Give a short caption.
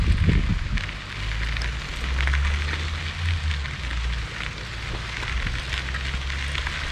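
Wind buffeting the microphone during a ride, a low uneven rumble with scattered crackling over it.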